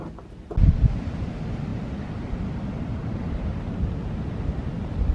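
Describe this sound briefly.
Rustling and light knocks of someone moving through dry leaves on the stone floor of a long barrow's chamber.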